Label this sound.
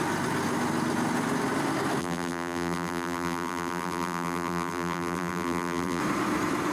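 diesel locomotive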